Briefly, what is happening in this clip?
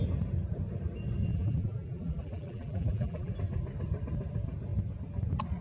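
Distant low rumble of a Boeing 737's jet engines on final approach, steady and fluctuating.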